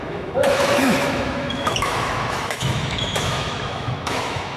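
Shuttlecocks hit by badminton rackets in play: several sharp hits about a second apart, echoing in a large hall.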